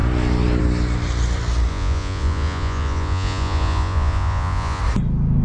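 Chevrolet Spark GT's 1.2-litre four-cylinder engine idling steadily, with wind hiss on the microphone. About five seconds in, the hiss cuts off suddenly and a fuller low hum takes over.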